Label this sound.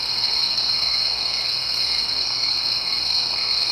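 ambience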